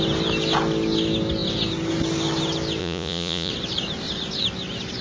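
Birds chirping: many short, high chirps overlapping in quick succession. A low steady drone underneath stops about three seconds in, and the whole sound slowly fades.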